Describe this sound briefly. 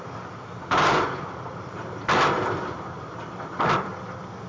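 Caterpillar tracked excavator's diesel engine running steadily as its bucket works broken concrete.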